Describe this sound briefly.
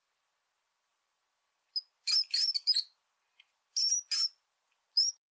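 Rat squeaking: short, high-pitched squeaks in quick clusters, three bursts and a last single squeak, with silence between.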